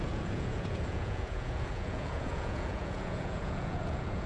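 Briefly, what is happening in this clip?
Go-kart engine running hard, its pitch rising and falling as the kart speeds up and slows.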